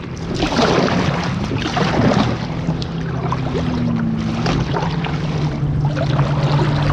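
Kayak paddle strokes splashing in calm seawater as a fishing kayak is paddled along, with a steady low hum underneath.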